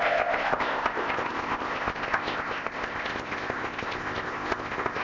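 Audience applauding, a steady dense patter of many hands clapping.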